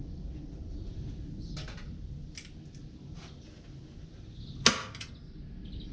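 Hand staple gun firing a staple through carpet into wood: one loud sharp snap about five seconds in, after a few fainter clicks of handling. A steady low rumble lies underneath.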